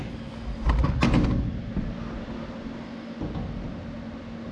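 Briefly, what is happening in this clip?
Aluminum diamond-plate truck toolbox being shifted.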